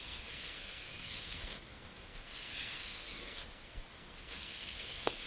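Soft hissing close to a microphone, coming in three bursts of about a second each, then a few sharp clicks near the end.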